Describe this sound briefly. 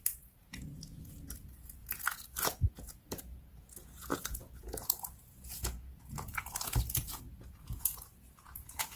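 Clear glitter slime being poked and stretched by hand: sticky crackling, clicking and tearing sounds.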